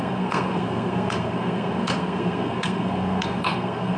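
Fluffy homemade slime made with shaving cream, poked with the fingers and giving a string of sharp little clicks, about six of them, roughly one every three-quarters of a second.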